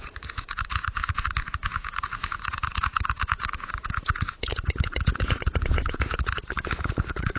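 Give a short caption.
Close-miked fingertip scratching and tapping on a microphone's metal grille and on a plastic cap fitted over it: a dense, fast run of small scratches and taps.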